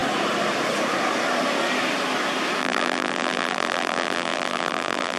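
A steady rushing background noise at an even level, with no distinct calls, knocks or other separate events.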